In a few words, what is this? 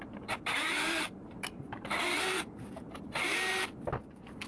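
cordless drill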